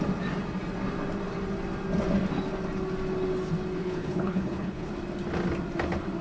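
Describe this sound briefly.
JR East 719 series electric train running, with a steady rumble and a motor whine that glides slowly down in pitch.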